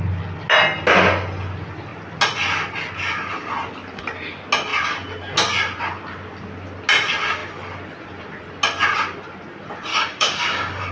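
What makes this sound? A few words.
spatula and pan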